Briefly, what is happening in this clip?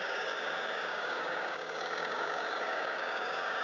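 Simulated diesel engine sound from the sound module of a radio-controlled Volvo L250G wheel loader, running steadily through a small speaker with little deep bass.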